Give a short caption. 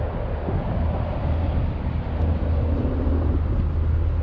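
Steady outdoor rumble with a faint, even drone running through it.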